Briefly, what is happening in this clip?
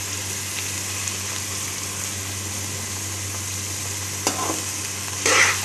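Finely diced carrots and onion sizzling steadily as they fry in a little oil in a steel pan. A metal turner stirs them, scraping and clinking against the pan now and then.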